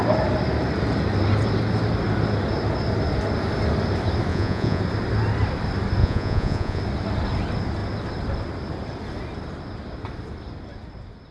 Marina Kalkan, Turkey - 915d distant dog fight
Recording of a distant dog fight in the early morning
AB stereo recording (17cm) made with Sennheiser MKH 8020 on Sound Devices MixPre-6 II.
Akdeniz Bölgesi, Türkiye, 22 September